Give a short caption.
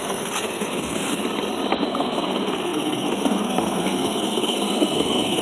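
Accucraft three-cylinder live-steam Shay model locomotive running along the track with a continuous rattling mechanical chatter from its cylinders and geared drive. It is on a test run after its seized cylinders and crank were freed.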